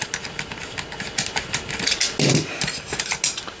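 Irregular light clicks and taps of a screwdriver working the cover screws of an aircraft angle-of-attack sensor's metal housing as the unit is handled, with a louder knock a little past halfway.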